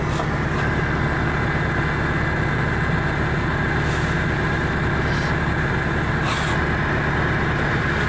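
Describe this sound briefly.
Portable 12 V car heater fan blowing steadily at the windscreen over the hum of the car's idling engine, with a faint steady high whine.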